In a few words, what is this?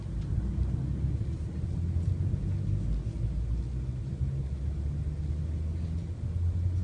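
maglev train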